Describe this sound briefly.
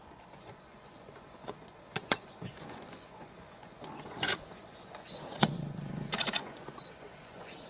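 Camera shutters clicking, single shots and quick runs of several frames, over a quiet outdoor background.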